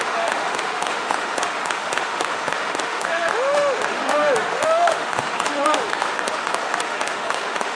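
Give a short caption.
A large audience applauding steadily and at length, with the dense clatter of many hands clapping and no break.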